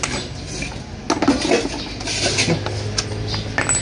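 Metal hand tools clinking and knocking against each other and the transmission case as they are handled, with several sharp clinks a little over a second in and a couple more near the end.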